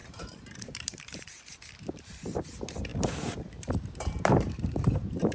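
Aerosol spray paint can hissing in short, irregular bursts as wet spray paint on a canvas is set alight and burns, with low whooshing rumbles from the flames, loudest in the second half.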